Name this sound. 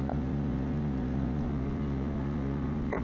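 mouse click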